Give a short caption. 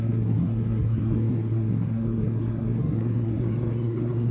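Cruiser motorcycle engine running at steady highway speed, a constant low engine note with wind and road noise over it.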